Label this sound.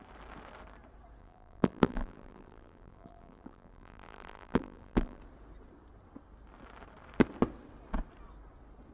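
fireworks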